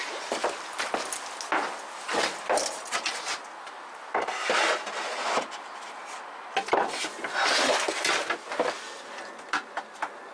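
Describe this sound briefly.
Irregular wooden knocks, bumps and scrapes as plywood cabinet parts are handled and moved about. A few sharper knocks stand out.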